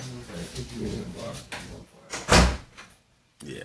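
A single short, loud thump about two and a half seconds in, over faint low background sound.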